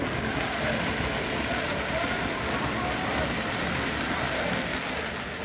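Daytime crackling fireworks going off in a dense, continuous rapid crackle.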